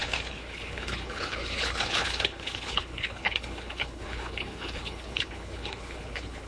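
Close-miked chewing of a mouthful of burger: many short, wet mouth clicks and smacks at an uneven pace, with a soft breath through the nose about one and a half seconds in.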